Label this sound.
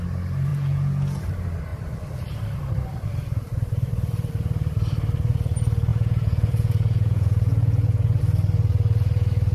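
scooter engine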